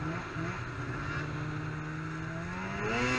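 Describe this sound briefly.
Snowmobile engine running under throttle while riding.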